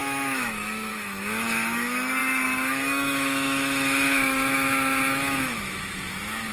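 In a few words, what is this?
snowmobile engine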